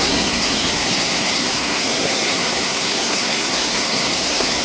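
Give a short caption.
Shallow rocky mountain stream running over stones: a steady rush of water.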